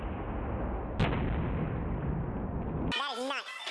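A steady noisy rumble broken by one sharp, loud bang about a second in, then people talking near the end.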